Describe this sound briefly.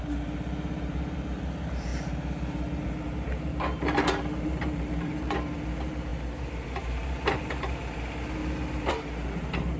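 A JCB 86C-1 tracked midi excavator's diesel engine running steadily while its hydraulics move the boom and arm, with a tone that comes and goes as the hydraulics work. A few sharp knocks stand out.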